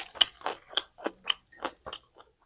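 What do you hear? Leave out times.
Close-miked chewing and crunching of a hand-eaten meal of fried pork, rice and greens.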